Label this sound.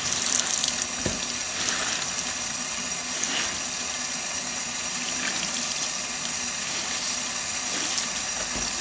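water tap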